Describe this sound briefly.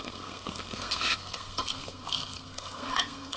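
A metal spoon clinking and scraping against a glass bowl as a sauce of sliced shallots, garlic and chilies is stirred.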